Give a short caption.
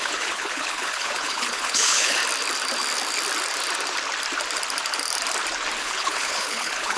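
Steady rush of flowing stream water, with a thin high-pitched buzz that comes and goes several times over it.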